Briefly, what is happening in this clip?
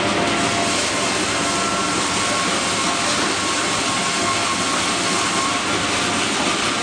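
Automated double-blade circular sawmill running: a steady, loud mechanical clatter of the machinery and roller and chain conveyors moving sawn boards.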